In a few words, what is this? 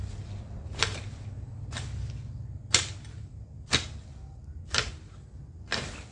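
hoe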